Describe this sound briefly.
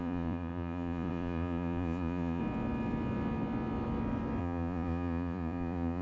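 Airbus A319's jet engines heard from inside the cabin over the wing while climbing after takeoff: a steady, loud roar with a deep hum and several steady whining tones.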